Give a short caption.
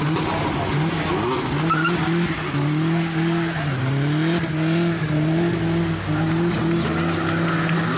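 A car engine is revved hard in quick repeated rising sweeps.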